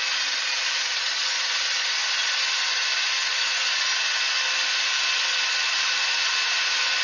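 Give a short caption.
Horizontal boring mill's face-milling cutter cutting metal: a steady hissing grind with faint high whines.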